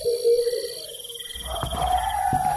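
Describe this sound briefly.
Night insects, crickets, chirping.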